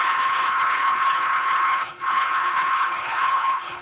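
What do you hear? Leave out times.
Onboard Paragon4 sound system of an N scale Reading T-1 steam locomotive model playing recorded steam exhaust chuffs and a steam whistle through its small speaker as the model runs.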